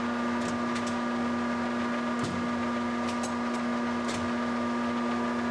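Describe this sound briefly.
Cincinnati Milacron 220-8 centerless grinder running: a loud, steady hum with a strong even tone and a row of overtones, with a few light clicks scattered through it.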